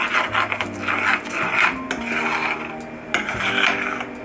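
A metal fork scraping and stirring eggs against the bottom of a skillet as they scramble. It is a run of rasping strokes broken by a few sharp taps of the fork on the pan.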